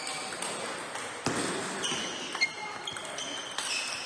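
Table tennis ball being struck back and forth in a rally, a quick series of sharp pocks off the bats and the table, each with a brief high ring, about two hits a second.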